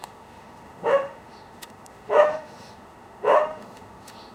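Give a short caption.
A dog barking.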